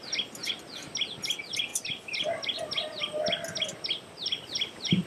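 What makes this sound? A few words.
songbird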